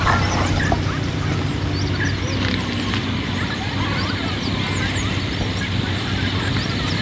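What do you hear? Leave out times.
Dawn bird chorus: many short chirps and whistles from several birds, over a steady low hum.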